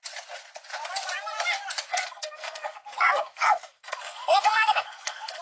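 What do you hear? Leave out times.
Many short, sharp knocks and clicks, close together and without a steady rhythm, thin-sounding with no bass.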